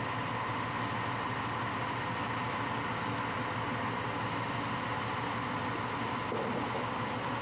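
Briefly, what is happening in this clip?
Komatsu PC160 hydraulic excavator's diesel engine running steadily under load as the machine tracks and levers itself up ramps onto a lowbed trailer.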